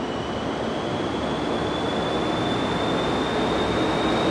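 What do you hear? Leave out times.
Full-scale automotive wind tunnel running up to test speed.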